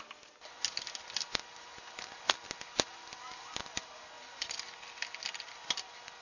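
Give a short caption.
Small metal clicks and light scrapes, irregular and faint, from a screw being turned in by hand through a bracket into a threaded hole in a motorcycle frame.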